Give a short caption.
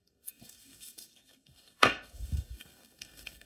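Handling noise from a plastic-gloved hand crinkling and brushing close to the microphone.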